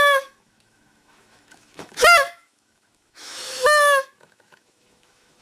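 A party blowout horn blown three times in short blasts of about half a second each. Each blast is a flat, reedy honk; the first and last start with a rush of breath, and the middle one is shorter and rises at its start.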